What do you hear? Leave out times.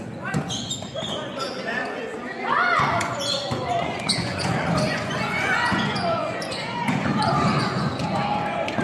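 A basketball bouncing and being dribbled on a hardwood gym floor, with many short sharp bounces. Voices of players, coaches and spectators call and talk throughout, echoing in the large gymnasium.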